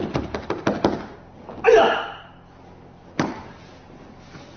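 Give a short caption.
Hapkido practitioners' feet and uniforms scuffing and slapping on a training mat in several quick flurries.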